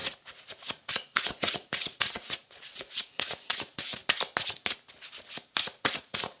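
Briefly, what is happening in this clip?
A deck of tarot cards shuffled by hand.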